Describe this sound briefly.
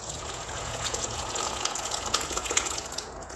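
Thick tomato sauce with cooked white beans being poured from a pot into a glass bowl.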